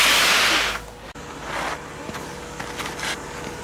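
Skis sliding and scraping across snow in a turn: a loud hiss for about the first second, then a quieter sliding noise.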